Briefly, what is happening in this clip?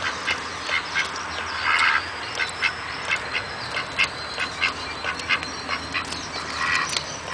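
Mallard drake quacking.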